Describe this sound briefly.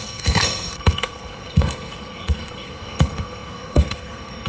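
Knife cutting vegetables on a cutting board.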